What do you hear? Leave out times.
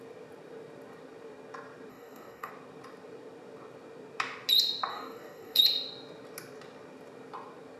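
Short high beeps from the Slim Line 2 alarm unit's buzzer, four in all.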